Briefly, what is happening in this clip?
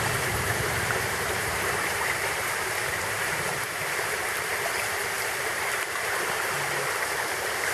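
Muddy floodwater rushing down a street after torrential rain, a steady, loud rush of fast, churning water.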